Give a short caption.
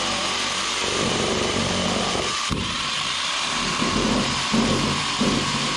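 Corded jigsaw (saber saw) cutting through a canoe's Royalex hull along a cold crack, widening it to a clean cut ready for epoxy repair. The saw runs steadily, and the sound of the blade in the plastic keeps shifting as it cuts.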